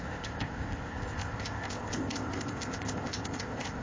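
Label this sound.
fishing reel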